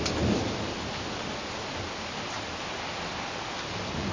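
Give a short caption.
Thunderstorm: steady rain falling.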